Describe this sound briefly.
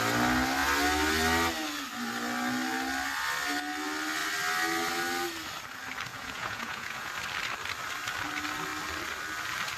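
Yamaha R15 V4's 155 cc single-cylinder engine pulling hard at full throttle.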